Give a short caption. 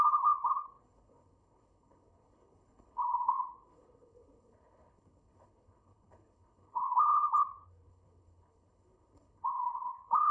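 Zebra dove (perkutut) cooing.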